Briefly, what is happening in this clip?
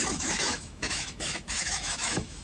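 Marker pen drawing on card: faint, quick scratchy strokes and rubs of the tip across the surface.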